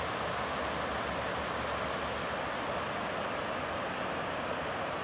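Floodwater from an overflowing creek rushing steadily across a paved road: an even, unbroken rush.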